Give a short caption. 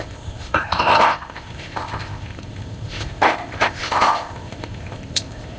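Hands preparing purple vegetable stems: a scatter of sharp clicks and snaps as the stems are peeled and broken into pieces.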